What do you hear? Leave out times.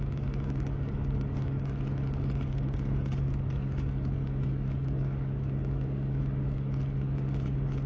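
Car travelling at a steady highway speed: a steady low drone with road and tyre noise, unchanging throughout.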